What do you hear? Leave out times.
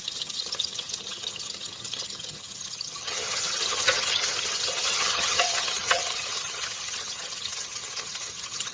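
Onion rings sizzling in hot peanut oil in the nonstick insert of an all-in-one slow cooker.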